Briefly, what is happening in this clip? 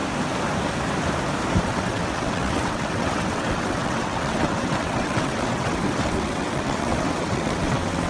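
High alpine creek swollen with late-spring snowmelt, white water rushing over rocks in a steady roar.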